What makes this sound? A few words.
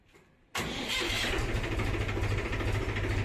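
tractor engine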